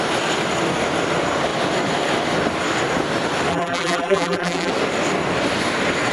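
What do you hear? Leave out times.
Boeing 737-300's CFM56 turbofan engines at taxi power: a steady loud rush with a high, thin whine over a low hum.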